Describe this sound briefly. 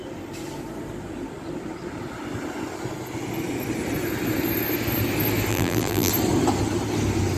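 Road traffic passing close by.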